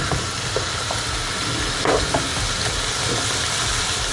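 Callaloo, shrimp and chopped peppers sizzling steadily in a non-stick frying pan while a plastic spoon stirs them, with one sharp tap of the spoon against the pan about two seconds in.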